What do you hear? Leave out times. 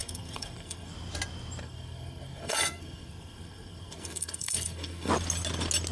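Handling noises: rustling and a few knocks.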